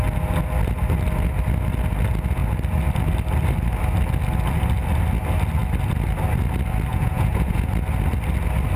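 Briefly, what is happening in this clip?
Mercury racing outboard engine on a hydroplane race boat running hard at speed, a steady high drone whose pitch dips briefly a couple of times. Heavy wind and water rumble underneath it.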